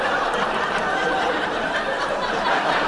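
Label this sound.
audience laughter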